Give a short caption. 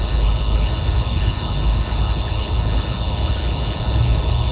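Tattoo machine buzzing steadily as it needles red ink into the skin.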